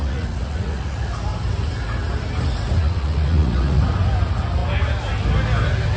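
People talking in the background over a steady low rumble, the voices growing clearer near the end.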